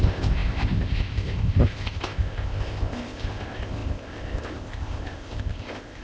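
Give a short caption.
Wind buffeting the microphone of a riding mountain biker, over a low rumble and small clicks and rattles from the bike on the trail.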